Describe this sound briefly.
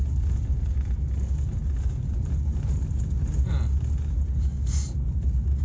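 Steady low rumble of a car driving slowly on a gravel road, heard from inside the cabin.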